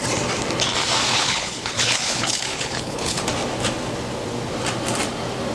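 Crackling, creaking handling noise of a foam plate being picked up and held close to the microphone, with a few sharp clicks, over a steady low hum.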